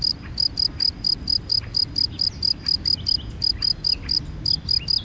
Meadow at the Tauber west of Werbach
Crickets singing in a meadow. Recorded with an Olympus LS 12 Recorder using the built-in microphones. Recorder placed on the ground near a cricket-burrow with the microphones pointing skyward. In the background various motor noises as well as birds singing and Cyclists passing on the nearby bike-path.
19 June 2021, 10:30